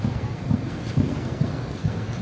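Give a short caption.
A horse galloping on soft arena dirt.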